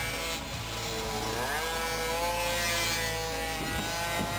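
Minibike's small engine revving hard through a corner: the pitch sags about one and a half seconds in, then climbs and holds high as the rider gets back on the throttle.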